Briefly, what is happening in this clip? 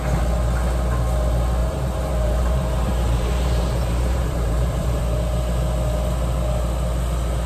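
Diesel engine of a John Deere 160C LC hydraulic excavator running steadily under load as it tears apart a wood-frame house.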